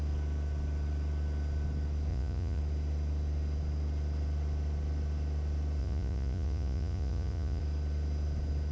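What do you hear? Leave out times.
Kubota BX25 subcompact tractor's three-cylinder diesel engine running steadily while the backhoe is worked.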